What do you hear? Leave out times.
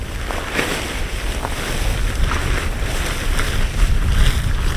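Wind buffeting the microphone with a steady low rumble, over the scattered rustle and flap of a fabric tarp being lifted and spread out by hand.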